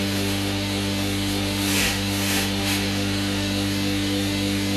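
Multi-purpose vegetable and forage chopper running with a steady motor hum. A few short hissing bursts about two to three seconds in are the blades shredding greens as they are fed through.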